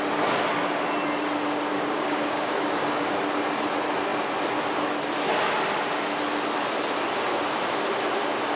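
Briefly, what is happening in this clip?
Ring rolling mill running as it rolls a glowing steel ring, a steady loud mechanical rumble and hiss with a few brief louder knocks.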